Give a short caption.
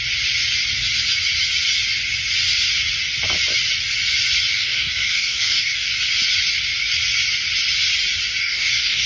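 Steady high-pitched hiss of night insects calling in the woods, over a low rumble.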